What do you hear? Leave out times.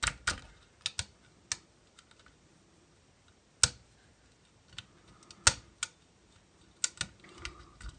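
Lock pick and tension wrench working in the keyway of an old Eagle mailbox pin-tumbler lock: sharp, irregular metal clicks and light scraping as the pins are lifted and set.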